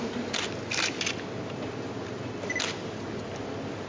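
Several camera shutter clicks, a few in quick succession in the first second and one more near the end, the last preceded by a short autofocus confirmation beep. A steady room hum runs underneath.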